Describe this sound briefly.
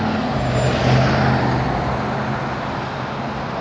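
Road traffic.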